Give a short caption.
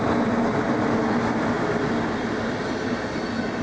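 A German class 110-family electric locomotive and its Intercity coaches passing at speed: a steady loud rush and clatter of wheels on rail with a low hum.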